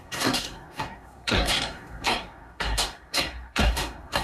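Hand-pumped hydraulic shop press working its ram down: a series of sharp metal clanks and knocks, about one to two a second, as a tight-fitting steel sleeve is forced through the bore of a cast shift-linkage part.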